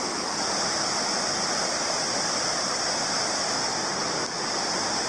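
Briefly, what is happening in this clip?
Whitewater rapids rushing over and between large rocks in a creek.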